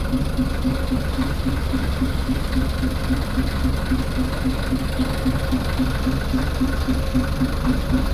Yingge Station, New Taipei City - The front of the train
The front of the train
Binaural recordings
Sony PCM D50 + Soundman OKM II
20 June 2012, ~08:00